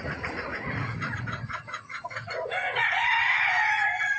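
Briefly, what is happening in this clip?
Several gamecocks crowing one after another, about six crows in all, with clucking between them.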